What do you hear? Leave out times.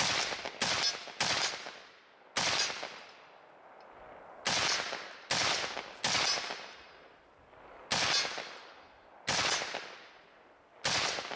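Palmetto State Armory 20-inch A2-style AR-15 rifle in .223 Remington firing semi-automatic, about thirty shots, each with a short ringing echo.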